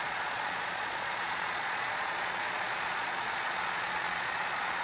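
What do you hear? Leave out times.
Hot air gun blowing steadily while shrinking heat-shrink tubing over a freshly soldered N-type connector.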